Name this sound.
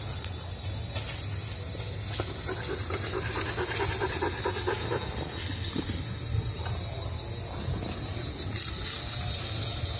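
insects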